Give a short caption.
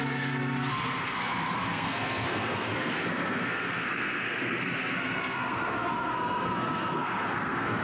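A film clip's soundtrack.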